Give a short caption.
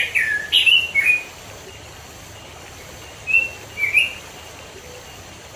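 Pekin robin (red-billed leiothrix) singing.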